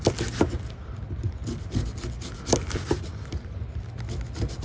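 TRC Classic Freedom knife slicing a cucumber on a wooden board: quiet rubbing of the blade through the flesh with a few irregularly spaced taps as the edge meets the board.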